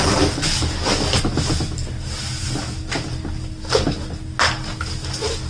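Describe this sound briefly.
Hands working a taped cardboard box open: rustling and scraping of cardboard and packing tape.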